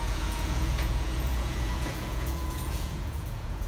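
Low, steady machine rumble that swells about a second in.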